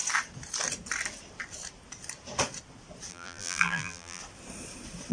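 Soft scraping and light clicking of plastic as a thin spatula scrapes cream into a small plastic roll-on bottle, with a sharper tap near the end.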